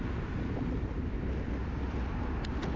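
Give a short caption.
Wind rushing over the microphone of a handlebar camera on a moving road bike, mixed with city traffic noise.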